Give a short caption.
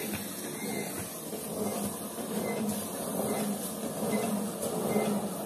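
Mini rice thresher running steadily while paddy bundles are held against its drum to strip the grain.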